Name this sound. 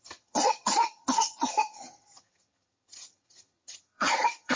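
cough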